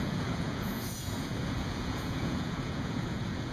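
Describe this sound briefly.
Freight wagons rolling past: a steady rumble of steel wheels on the rails, with clicks as the wheels cross rail joints.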